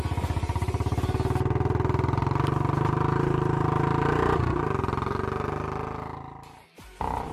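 An engine, motorcycle-like, running with a steady pulsing beat, fading out near the end, cutting out briefly and then running on more quietly.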